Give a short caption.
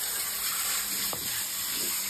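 Garden hose with a spray nozzle jetting water onto the floors of a boat's bilge as it is rinsed clean: a steady spraying hiss with splashing.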